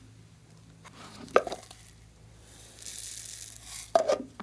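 Hard plastic pineapple-shaped container being handled and its lid pulled off: a sharp plastic clack about one and a half seconds in, a soft hiss, then a quick run of clacks near the end as the lid comes free and foam beads tip out.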